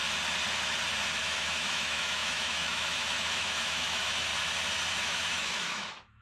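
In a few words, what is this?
hand blender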